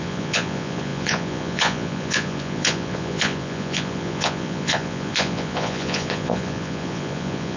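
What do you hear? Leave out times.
Clear slime with eyeshadow mixed in being pressed and folded by hand, trapped air popping in sharp clicks.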